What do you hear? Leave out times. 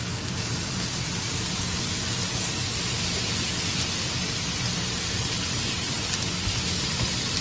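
Chopped meat sizzling steadily as it fries in a hot sauté pan.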